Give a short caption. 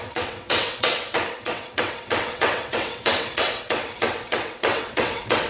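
A hand hammer beating the edge of an 18-gauge steel sheet clamped over an I-beam, folding the lip up to a right angle.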